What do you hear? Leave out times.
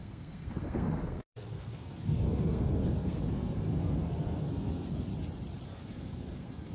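Heavy rainstorm: a downpour pouring steadily onto the road and cars.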